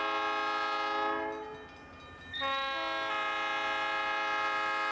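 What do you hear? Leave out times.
Southern Pacific diesel locomotive's multi-chime air horn sounding for a grade crossing.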